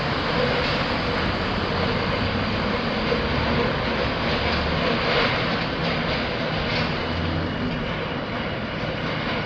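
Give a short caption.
Steady rushing noise of a bicycle ride over brick paving: wind on the microphone and the tyres rumbling over the bricks, with uneven low buffeting.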